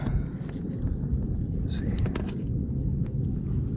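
Steady low outdoor rumble with a few faint clicks of stones and pebbles as rocks are turned over by hand.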